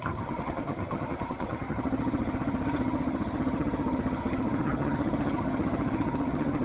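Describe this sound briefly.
Suzuki DR650's single-cylinder four-stroke engine running as the bike is ridden along a rocky dirt track.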